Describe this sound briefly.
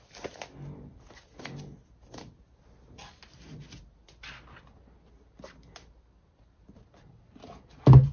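Handling noises from a tablet-style diagnostic scanner on a table.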